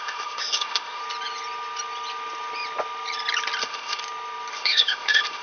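Hands rolling a piece of kringla dough into a rope on a floured granite countertop: soft rubbing with brief high squeaks of skin on stone, in short bursts near the start and again about two-thirds through. A steady faint hum runs underneath.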